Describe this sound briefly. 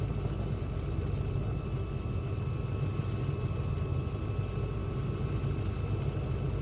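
Helicopter in steady flight heard from inside the cabin: a loud, even drone of rotor and engine with a constant high whine over it.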